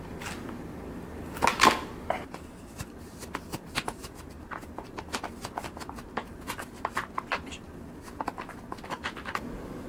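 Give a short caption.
A wooden spoon knocking and scraping against a plastic food container while it breaks up a block of frozen ground turkey: a run of quick taps and clicks.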